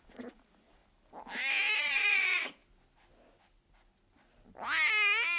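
Young tiger cub crying: two loud calls, each a little over a second long, the second one wavering up and down in pitch.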